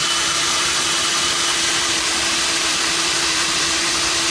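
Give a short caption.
Diamond core drill on a rig stand running steadily, its water-cooled core bit cutting into a concrete slab: a steady motor whine over a grinding hiss.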